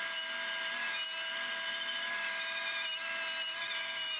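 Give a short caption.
A John Deere 9500 combine's engine and machinery running steadily.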